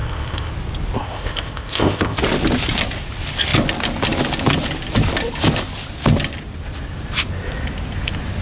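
Knocks and clatter on wooden dock boards as a freshly landed salmon is handled and unhooked with pliers and a lip gripper, several sharp thumps bunched in the middle, over a steady low rumble.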